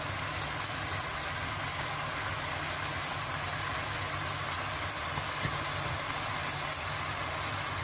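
Steady hiss with a low hum from a pan of pasta cooking over a gas burner, with a single light knock near the end.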